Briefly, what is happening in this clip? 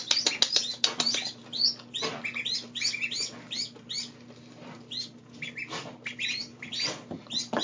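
Young Khaki Campbell ducklings, about two weeks old, peeping: many short, high calls coming in overlapping clusters, with scattered clicks among them and a faint steady low hum underneath.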